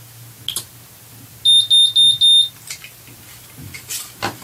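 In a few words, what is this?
hair curler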